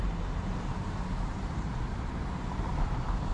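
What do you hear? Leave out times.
Cabin noise of a Hyundai Creta 2022 driving in city traffic.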